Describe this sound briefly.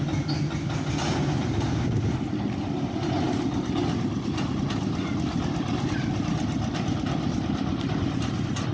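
Dongfeng 32 hp diesel engine of a steel-wheeled oil palm bunch carrier running steadily as the vehicle drives off, with a few clanks.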